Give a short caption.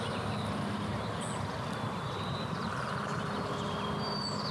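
Small birds chirping and twittering in quick, high notes over a steady low background hum.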